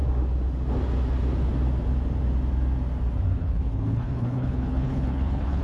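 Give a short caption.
Side-by-side UTV engine running steadily while driving, with open-cab wind and road noise.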